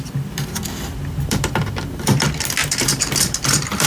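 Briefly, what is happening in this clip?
Runs of rapid small clicks from a hand screwdriver backing out small screws from a laptop's metal chassis, in about four bursts separated by pauses.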